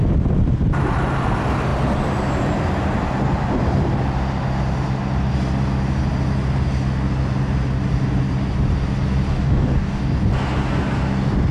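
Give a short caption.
Heavy trucks running with a steady low engine drone, mixed with the rushing noise of moving traffic.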